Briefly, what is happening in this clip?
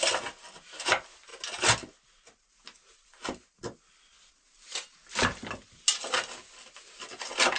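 Stones and gritty dirt being scraped and shifted by hand.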